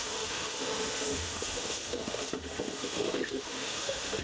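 Tap water running steadily into a stainless steel stock pot in a sink, filling it, as chopped vegetables are tipped in from a bowl and splash into the water.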